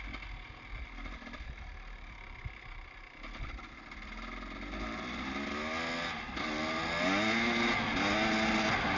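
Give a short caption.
Two-stroke Husqvarna enduro dirt bike engine, heard from on board.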